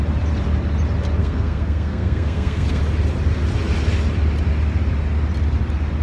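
Steady low outdoor rumble with a few faint clicks over it.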